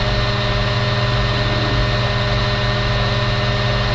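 Steady low electrical hum with faint hiss: the background noise of the recording, heard while no one speaks.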